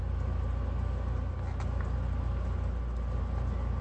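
Steady low hum that runs without change, with a faint click about two seconds in.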